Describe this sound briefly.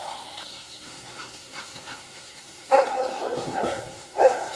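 Dogs barking in repeated bouts of several barks each.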